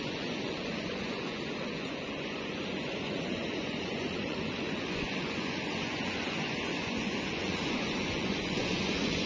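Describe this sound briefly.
Surf breaking offshore and washing up a sandy beach.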